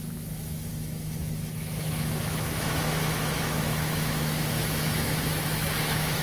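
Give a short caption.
Small waves breaking and washing up a sandy beach, swelling and ebbing in slow surges over a steady low hum.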